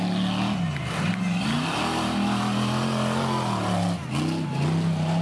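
Race-modified off-road truck's engine revving through tight turns on a dirt course, its pitch climbing and falling with the throttle. There is a short dip about four seconds in, over the hiss of spinning tyres throwing dirt.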